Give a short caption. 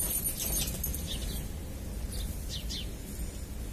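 Outdoor ambience: faint, short high chirps scattered irregularly throughout, over a steady low rumble.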